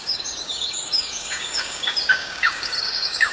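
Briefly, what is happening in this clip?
Several songbirds singing, with overlapping high, quick phrases and trills.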